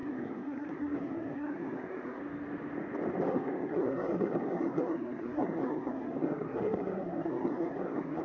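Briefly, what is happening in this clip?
McDonnell Douglas MD-11F freighter's three Pratt & Whitney jet engines running at taxi power: a steady rushing noise over a low steady hum.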